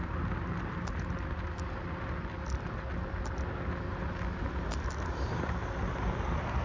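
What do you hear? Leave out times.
Steady wind rush and low rumble of travel buffeting the microphone.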